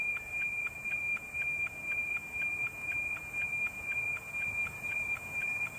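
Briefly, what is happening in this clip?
NOAA 19 weather satellite's APT image signal, received by an RTL-SDR and played as FM-demodulated audio.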